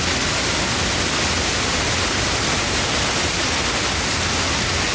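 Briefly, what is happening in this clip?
Small waterfall pouring over a rock ledge and splashing into the pool below: a steady, unbroken sound of falling water.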